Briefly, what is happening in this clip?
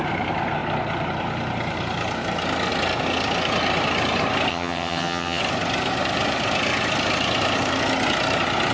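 Sonalika DI 745 tractor's diesel engine running steadily as it drives a rear-mounted rotavator tilling the soil. It grows louder and quieter a few times as the tractor moves nearer and farther away.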